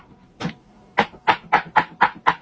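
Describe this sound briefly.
Bubbles of a large silicone push-pop fidget toy pressed one after another in quick succession.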